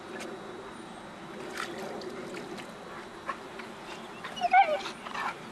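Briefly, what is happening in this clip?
Dog wading in a plastic kiddie pool, its paws sloshing and splashing the water in scattered bursts.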